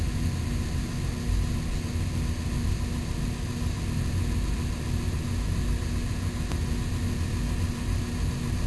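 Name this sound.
machinery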